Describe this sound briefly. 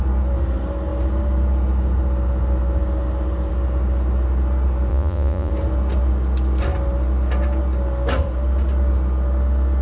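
Cat 306 excavator's diesel engine running steadily under working load, heard from inside the cab: a low drone with a steady higher whine. About ten short, sharp cracks and knocks come scattered through it as brush is handled.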